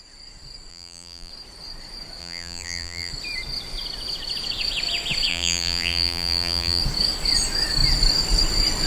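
Insects chirring in one steady high tone, with a few scattered bird chirps and a quick descending trill about four seconds in; the whole fades in gradually from near silence.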